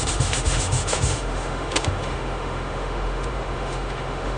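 Eraser being scrubbed quickly back and forth over brown card, rubbing out pencil lines from under an inked drawing; the strokes stop about one and a half seconds in, leaving a few faint clicks.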